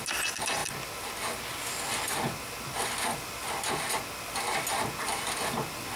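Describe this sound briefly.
Outer tie rod end being spun by hand onto the threaded inner tie rod: scattered metal clicks and scraping of the threads.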